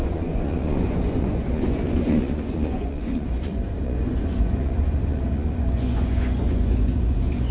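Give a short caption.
Jelcz M121MB city bus's diesel engine running steadily at a stop.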